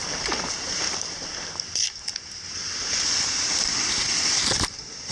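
Wind buffeting the microphone as a steady rushing noise. Near the end come a few sharp knocks from the camera being handled.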